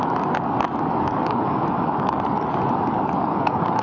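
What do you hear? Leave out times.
Rain-swollen Horsepasture River in flood, its fast current rushing over rapids.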